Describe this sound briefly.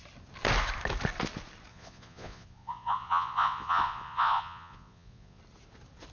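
Axe splitting a birch round on a wooden chopping block.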